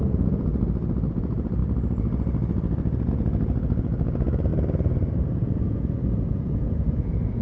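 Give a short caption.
Motorcycle engines running in a group through city traffic, heard from one of the bikes, over a steady low rumble. Engine pitch rises and falls with the throttle. There are a few sharp clicks or pops.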